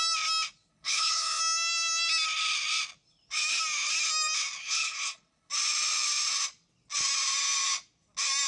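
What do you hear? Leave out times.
White cockatoo calling loudly over and over.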